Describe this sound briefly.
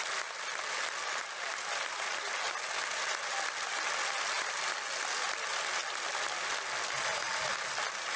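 Large crowd of football supporters in a stadium stand applauding.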